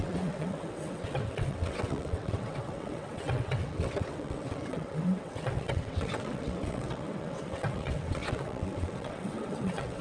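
HPD 250 single-pad wet-wipe packing machine running: a steady mechanical clatter with sharp clicks every second or so.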